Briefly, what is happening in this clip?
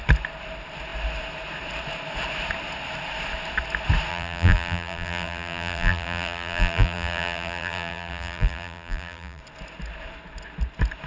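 Mountain bike riding fast down a rocky dirt trail: a steady rumble of tyres on gravel and wind on the microphone, broken by irregular knocks, thumps and rattles as the bike hits rocks and bumps.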